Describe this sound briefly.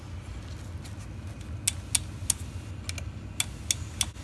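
Flow-rate selector dial of a BOC CD oxygen cylinder being turned by hand, clicking through its detent positions.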